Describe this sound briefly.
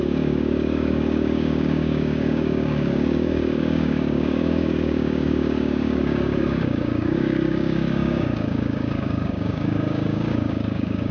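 Dirt bike engine running under a rider on a trail.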